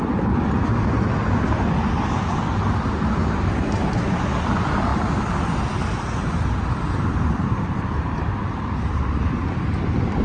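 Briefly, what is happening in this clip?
Steady outdoor city-street ambience dominated by road traffic, with a continuous low rumble and no distinct single events.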